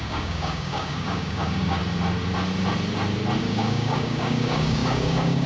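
NSW 59 class 2-8-2 steam locomotive 5917 working uphill, its exhaust chuffing in a steady rhythm of about four beats a second over a low hum, growing louder as it approaches.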